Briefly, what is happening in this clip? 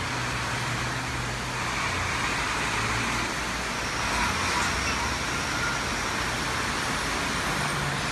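Sulphur-crested cockatoos screeching.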